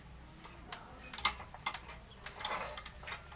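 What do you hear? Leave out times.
Irregular clicks, knocks and short scrapes from the metal and plastic parts of a new RYU miter saw being handled by hand while its stiff head lock is worked free.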